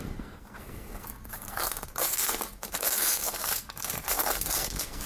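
Clear plastic shrink-wrap being peeled and pulled off a CD jewel case, crinkling and crackling, loudest in the middle, with a few sharp clicks near the start.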